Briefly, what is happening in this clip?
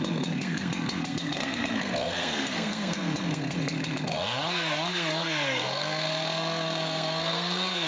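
Two-stroke chainsaw ripping a log lengthwise.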